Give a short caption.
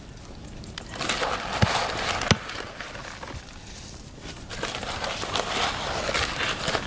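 Loose dry black tea leaves poured from a cardboard box into a kettle of boiling water, a rustling hiss in two pours.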